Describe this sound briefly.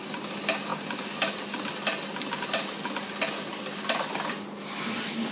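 Hand-cranked Atlas pasta machine turning as a sheet of dough is fed through its rollers.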